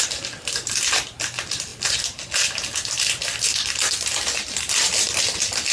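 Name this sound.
card pack wrapper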